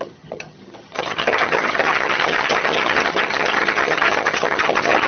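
A small audience applauding: a couple of scattered claps, then the whole room joins in about half a second in, with dense, steady clapping.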